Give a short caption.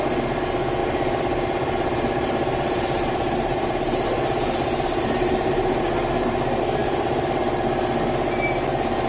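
Steady mechanical drone of a running motor or engine, even throughout.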